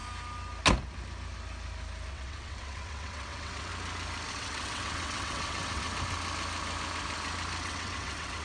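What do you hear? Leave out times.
A 1986 Alfa Romeo Spider's twin-cam four-cylinder engine idling steadily, heard close up over the open engine bay while it is still warming up after a cold start.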